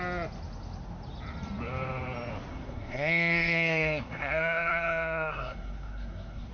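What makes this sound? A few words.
sheep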